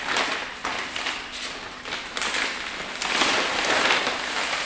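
Rustling and crinkling of a shopping bag as it is handled and a folded saree is pulled out of it, in several louder swells.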